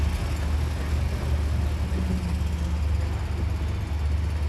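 An engine idling, a steady low hum.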